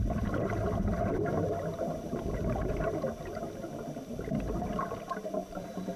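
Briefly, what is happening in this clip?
Scuba diver's exhaled breath through the regulator.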